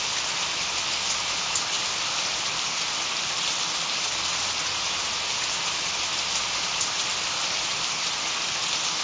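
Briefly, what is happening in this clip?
Steady rain falling: an even hiss of rain with faint scattered drop ticks.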